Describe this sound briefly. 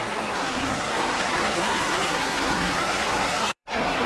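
Steady rushing of a mountain river's flowing water.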